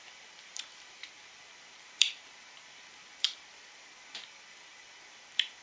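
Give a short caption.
A swallow of soda.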